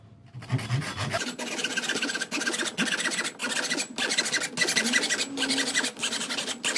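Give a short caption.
A 32 mm PVC pipe being scraped and rubbed by hand.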